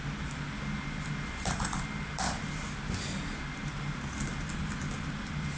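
Computer keyboard keystrokes: a few scattered key presses, one louder stroke about two and a half seconds in, over a faint steady low hum.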